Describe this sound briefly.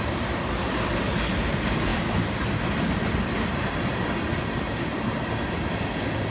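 A Florida East Coast Railway freight train's cars rolling steadily past: a line of tank cars.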